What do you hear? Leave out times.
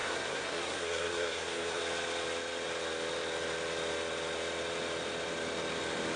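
Bass boat's outboard motor running steadily.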